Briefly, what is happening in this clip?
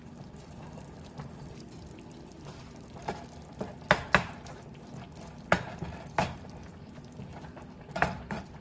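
A wooden spatula stirs crushed tomatoes and browned meat in a nonstick frying pan.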